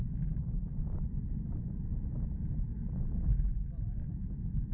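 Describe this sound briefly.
Wind rushing over a bicycle-mounted action camera's microphone during a downhill ride at about 30 km/h, heard as a steady low rumble.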